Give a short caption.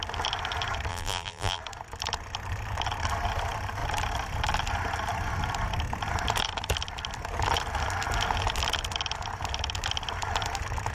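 29er mountain bike riding over a rough dirt trail: a constant dense clatter of small rattles and clicks from the tyres and bike, over a steady low rumble.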